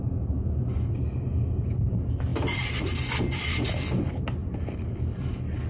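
Old office printer running for about two seconds near the middle, over a steady low hum.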